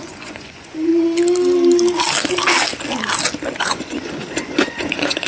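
Eating sounds at a table: crunching and chewing of crispy fried chicken, with scattered small clicks of hands and utensils on plates. A short steady hum lasts about a second, starting about half a second in.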